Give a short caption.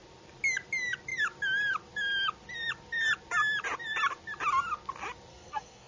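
Puppy whining.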